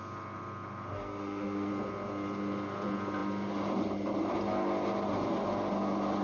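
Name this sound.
washing machine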